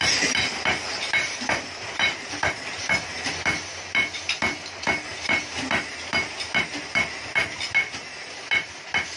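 Hand hammer pounding a perforated steel muffler baffle tube against a block: steady blows about two a second, each with a short metallic ring.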